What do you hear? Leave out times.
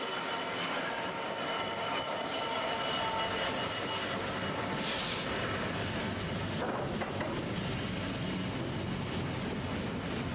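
A Class 66 diesel-electric freight locomotive.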